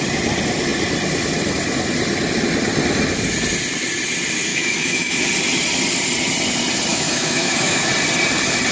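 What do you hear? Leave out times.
Steady high-pitched jet turbine whine over a broad rushing noise.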